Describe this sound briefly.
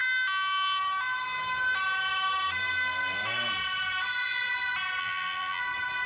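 Emergency vehicle sirens sounding continuously.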